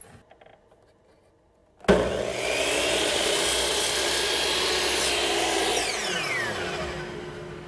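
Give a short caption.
A few faint knocks from wood being handled.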